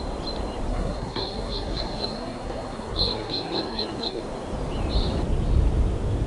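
A small bird calling faintly in short, high chips, in quick runs of three or four, over a low background rumble. The chips stop a little after five seconds in.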